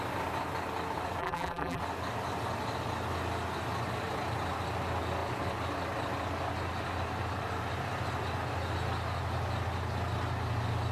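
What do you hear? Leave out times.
KiHa 54 diesel railcar's engine idling while the car stands at the platform.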